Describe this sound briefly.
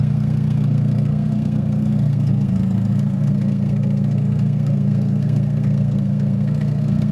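Honda H-series DOHC VTEC four-cylinder engine idling steadily at about 1,100 rpm on temporary headers, freshly built and just brought to life.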